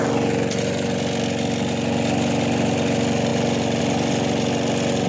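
Toro walk-behind lawn mower's single-cylinder engine running steadily as it is pushed through tall grass.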